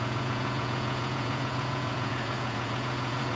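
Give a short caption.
Diesel engine of a DAF CF fire engine idling steadily, an even hum.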